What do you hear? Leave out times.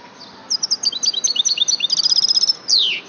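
A goldfinch mule (goldfinch × canary hybrid) singing.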